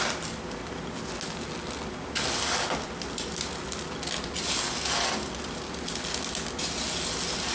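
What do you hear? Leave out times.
Small hard chocolate crunch and caramel nut crunch pieces rattling onto a tray as a hand sprinkles them over a chocolate-coated cake bar, in about six short bursts with sharp clicks.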